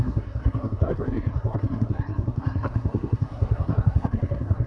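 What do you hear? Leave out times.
Engine of a battered demolition-derby pickup idling with a steady, rapid, even pulse, while voices talk in the background.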